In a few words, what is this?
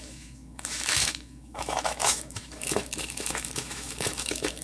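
plastic packaging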